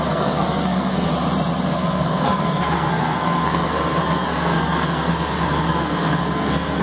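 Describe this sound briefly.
Mitsubishi L200 Triton pickup's engine running steadily under load while it tows a car up a muddy hill.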